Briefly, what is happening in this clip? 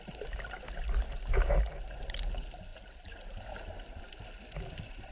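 Underwater sound picked up through a camera's waterproof housing: muffled water sloshing and gurgling over a steady low rumble.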